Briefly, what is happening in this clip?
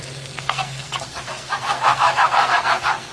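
A knife sawing back and forth through raw chicken breast on a cutting board, in four short bursts of quick scraping strokes.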